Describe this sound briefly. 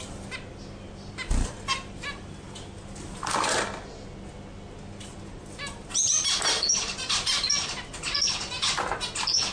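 White zebra finches fluttering and rustling about the cage, with scattered short wing flaps.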